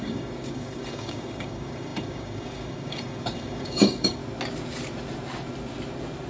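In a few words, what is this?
kitchen utensils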